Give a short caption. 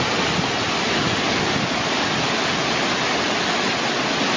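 Wide curtain waterfall pouring over a wall-like drop into a churning pool: a dense, steady rush of falling water.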